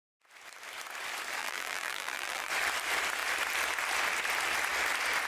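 Audience applauding: it starts about half a second in, swells over the next second or two, then holds steady.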